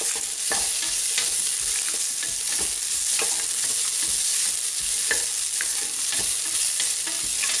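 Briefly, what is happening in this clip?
Sliced shallots and onion sizzling in hot oil in a metal pan while being stirred and sautéed, with a steady hiss and frequent short scraping clicks against the pan.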